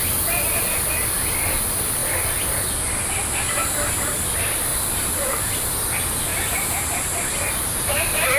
Woody House, 埔里鎮桃米里 - Bird calls and Frogs sound
Frogs sound, Bird calls